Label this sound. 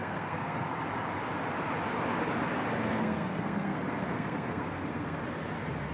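cricket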